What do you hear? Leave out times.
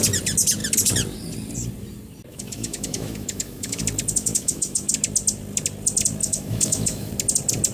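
Hummingbirds chattering at a feeder: quick runs of high, dry chip notes that come in bursts and pause.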